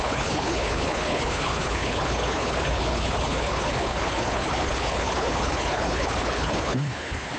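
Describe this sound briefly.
Shallow rocky river rapids rushing steadily.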